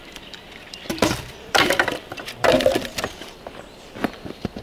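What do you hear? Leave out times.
Steady high buzzing of insects.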